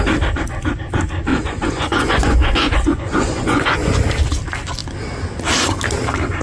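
Siberian husky panting quickly and evenly, about four to five breaths a second, with a few louder breaths along the way.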